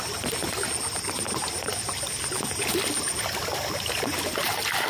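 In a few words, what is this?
water splashing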